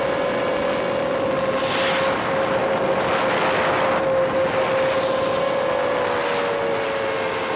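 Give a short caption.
The brushless motors and propellers of a 7-inch FPV freestyle quadcopter in flight, heard from a camera mounted on its frame. They make a steady loud whine with two close pitches that drift apart and come back together.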